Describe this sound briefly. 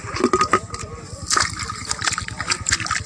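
Hands splashing and sloshing through shallow muddy water while grabbing for a fish: a string of short, irregular splashes.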